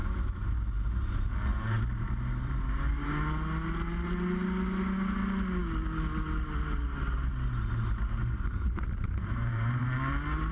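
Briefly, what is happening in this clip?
Rotax Max 125cc two-stroke kart engine at race pace, its pitch climbing up the revs and falling back again several times as the kart accelerates out of corners and lifts for the next.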